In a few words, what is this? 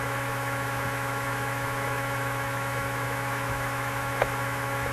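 mains hum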